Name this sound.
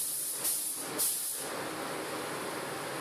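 spray gun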